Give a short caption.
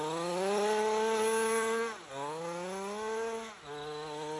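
Engine of a 1/5-scale RC rally car revving up and dropping back over and over as it is driven hard across dirt.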